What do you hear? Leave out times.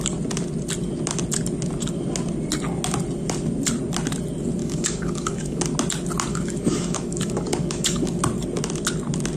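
Close-up chewing of raw, uncooked rice grains.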